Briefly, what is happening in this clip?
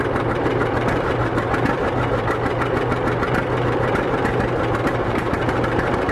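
John Deere Model D's two-cylinder engine running. It starts as a steady low hum.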